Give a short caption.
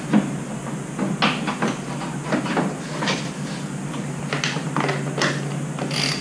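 Irregular light metallic clicks and clinks of a hand socket wrench and bolts as bolts are refitted on a dirt bike.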